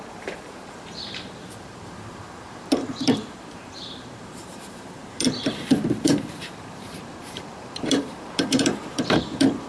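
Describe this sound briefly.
Metal clinks and clicks of a combination spanner on the top nuts of a Toyota Yaris rear shock absorber's piston rod as the nuts are fitted and tightened, coming in short bursts of a few strikes each.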